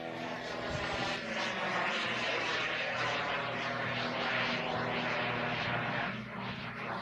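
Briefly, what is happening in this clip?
Model jet's P180 gas turbine in flight, a steady whine that swells and fades as the jet flies its circuit.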